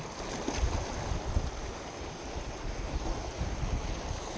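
Wind buffeting the microphone in uneven low gusts over a steady wash of water.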